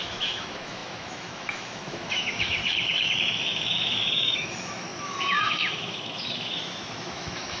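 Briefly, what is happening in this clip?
Songbirds singing.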